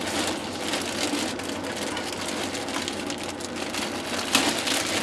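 Plastic bag and foam packaging sheet rustling and crinkling as they are handled and pulled off, with a louder crinkle about four seconds in.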